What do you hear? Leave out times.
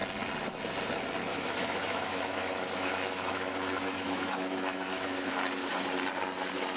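Helicopter flying close overhead with a long sling line hanging beneath it, its rotor and engine making a steady sound with several held tones.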